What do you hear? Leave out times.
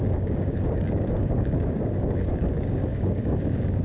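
Motorcycle engine running at a steady cruise, with wind and road noise rushing past.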